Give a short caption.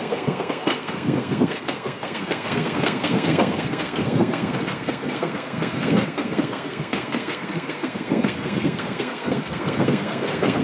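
Narrow-gauge open-sided railway carriage running along the line: a continuous rumble of wheels on rail with the clickety-clack of frequent clicks over the track.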